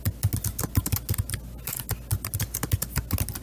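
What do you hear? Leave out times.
Computer keyboard typing in several quick bursts of keystrokes, with brief pauses between them.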